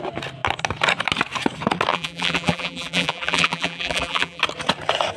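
Clear plastic lure box and its wrapping being opened by hand: irregular crinkling of plastic with many sharp clicks and snaps.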